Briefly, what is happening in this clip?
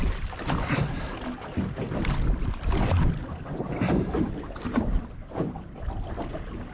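Wind buffeting the microphone and water slapping against a small boat's hull, an uneven low rumble that rises and falls.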